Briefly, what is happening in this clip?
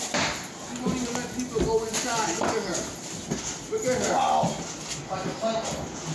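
A man's voice shouting from a distance in short, faint, indistinct bursts. A few sharp clicks and rubbing come from the phone being handled against clothing.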